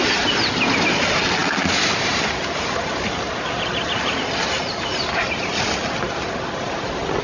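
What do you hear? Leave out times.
African elephant feeding on grass and leaves.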